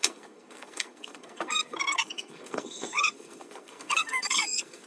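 A small pet animal making short, high, rising-and-falling calls in three quick clusters of a few calls each.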